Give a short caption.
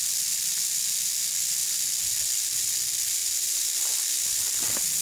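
Timber rattlesnake rattling its tail in a steady, high, dry buzz, the defensive warning of a snake lying coiled.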